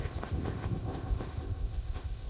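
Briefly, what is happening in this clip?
A steady, unbroken high-pitched insect chorus.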